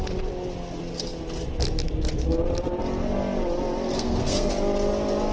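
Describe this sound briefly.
Honda Civic Type R FN2's 2.0-litre four-cylinder engine heard from inside the cabin under hard driving.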